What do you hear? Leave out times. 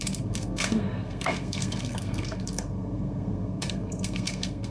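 Scattered soft scrapes and taps of a plastic spoon scooping thick fish-curry paste into aluminium-foil cups, with light foil crinkling.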